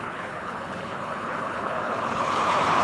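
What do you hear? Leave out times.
Vehicles passing on the road.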